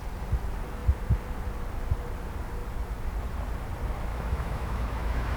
Khibiny Airport, Murmansk region, Russia - Plane Landing
Plane lands, quite winter morning. Recorded w/ zoomh1